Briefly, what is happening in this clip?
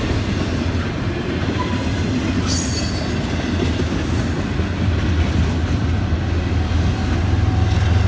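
Intermodal freight train rolling past: steady rumble and clatter of wagon wheels over the rails.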